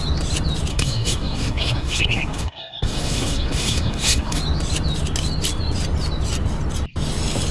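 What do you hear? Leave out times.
Small trowel scraping and smoothing wet cement, a run of short rubbing strokes broken by a few brief silent gaps, with birds chirping in the background.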